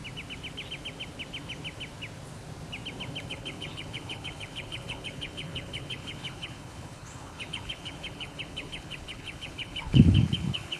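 A bird trilling: a fast run of short, sharp notes at about ten a second, given in three long phrases of a few seconds each. Near the end come two heavy low thumps, louder than the bird.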